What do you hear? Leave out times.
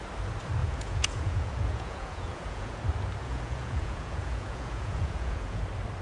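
Steady rush of flowing river water, with wind buffeting the camera microphone as a wavering low rumble.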